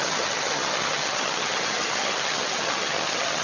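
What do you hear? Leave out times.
Mountain creek rushing, a loud, steady hiss of fast water that never lets up.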